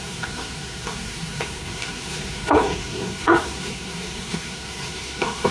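Wooden spoon stirring in an Instant Pot's stainless steel inner pot. It knocks sharply against the pot twice about two and a half seconds in, then taps lightly a few times near the end.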